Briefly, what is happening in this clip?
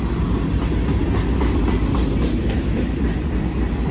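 Freight train rolling past close by: the mid-train distributed-power diesel locomotive goes by first.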